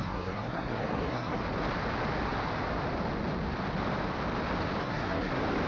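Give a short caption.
Wind buffeting the camera's microphone on a moving cruise ship's open deck.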